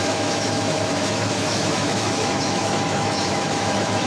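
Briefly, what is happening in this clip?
Motor-driven naswar machine running steadily, its steel pan turning against a fixed pestle as it grinds the tobacco snuff mash. It makes a steady mechanical hum with a light, regular clicking.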